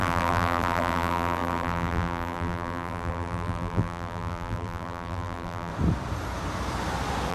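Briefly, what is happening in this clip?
Road traffic at a junction: car engines and tyres running as queued vehicles move off and pass close by.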